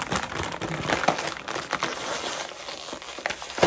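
Lay's potato chip bag crinkling and crackling as it is pulled open by hand, with one sharp, loud crackle near the end.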